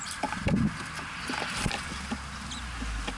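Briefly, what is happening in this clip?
Small birds at a feeder: irregular sharp taps and clicks of pecking and landing, with a few faint high chirps.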